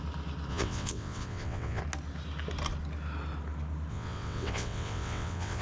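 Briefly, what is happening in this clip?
An engine idling steadily, overlaid by scattered metallic clicks, clinks and scrapes of hardware being handled on the aerial cable strand.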